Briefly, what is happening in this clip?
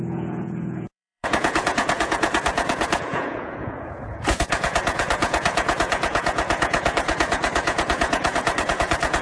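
Belt-fed machine gun firing full-auto.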